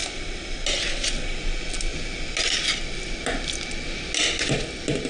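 Stainless steel tongs clinking against the rim of a steel pot and a metal tray as pieces of beef heart go into boiling water to be parboiled. The clinks are short and sharp, about eight of them at irregular spacing, over a steady hiss.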